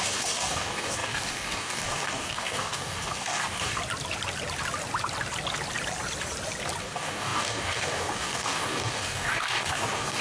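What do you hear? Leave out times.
Shallow river current babbling and rippling around a wading angler's legs, a steady water noise.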